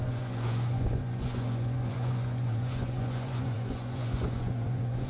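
A boat's motor running at a steady pitch, with water rushing and splashing along the hull and wind buffeting the microphone.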